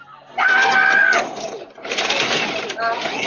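Loud, excited voices: a high, held cry about half a second in, then a longer, harsher outburst of shouting.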